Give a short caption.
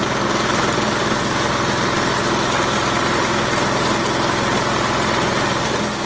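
Motorised bean-grinding mill running steadily.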